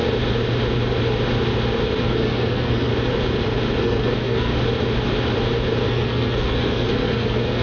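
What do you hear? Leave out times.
Steady drone of a ship's engines and machinery heard from on board, a deep hum with a higher hum over it, unchanging throughout.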